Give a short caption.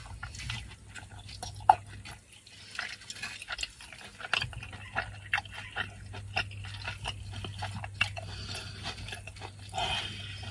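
Close-miked chewing of a Chipotle burrito: scattered soft mouth clicks and smacks.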